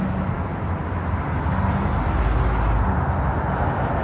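Car engine running with a steady low hum, heard from inside the cabin as the car pulls slowly forward.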